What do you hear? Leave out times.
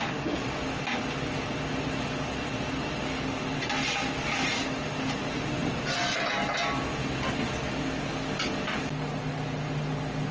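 Kitchen work sounds: scattered light clacks and knocks as a bamboo rolling mat and a metal tray are handled, over a steady hum from the kitchen's machinery.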